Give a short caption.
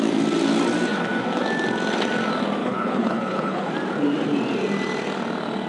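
Motorcycle engines running in a well-of-death drum, a loud, continuous mechanical din.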